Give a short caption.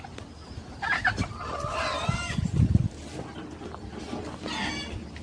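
Short animal calls.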